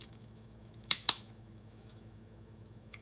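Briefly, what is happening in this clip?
Parts of a field-stripped Taurus G2C 9mm pistol being handled: magazine, slide, frame and cartridges, giving scattered sharp metal-and-polymer clicks and clacks.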